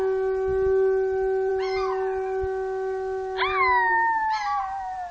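A conch shell trumpet blown in one long steady note lasting about four and a half seconds. Over it a Chihuahua–miniature pinscher mix howls along in short gliding cries. As the conch stops, the dog's howl carries on alone for a second or so, falling in pitch.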